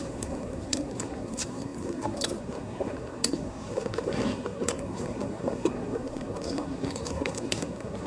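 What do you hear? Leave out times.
Close-miked eating by hand: wet chewing and biting of fried prawns and curry, with many sharp mouth clicks and smacks.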